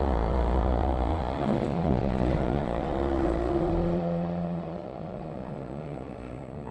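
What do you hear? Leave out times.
Electric gantry crane running as it carries a steel coil.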